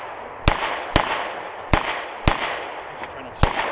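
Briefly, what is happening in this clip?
Semi-automatic pistol firing ten shots as five pairs.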